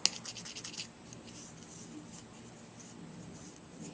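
A finger scraped across the ridged layer lines of a 3D-printed ABS part, giving a faint scratchy rasp. A sharp click comes about a quarter second in, followed by a quick run of small ticks in the first second, then fainter scraping.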